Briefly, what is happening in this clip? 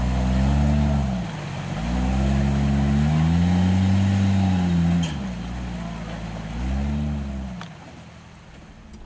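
Off-road 4x4 engine running at steady revs.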